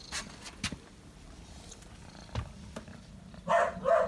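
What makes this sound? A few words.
cat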